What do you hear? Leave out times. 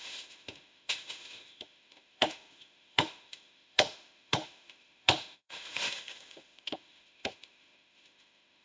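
Machete chopping wood against a weathered, partly rotten log.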